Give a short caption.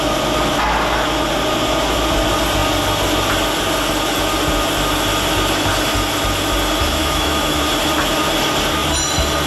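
Multi-spindle drilling machine with four spindles running: a steady mechanical hum carrying a few steady whining tones.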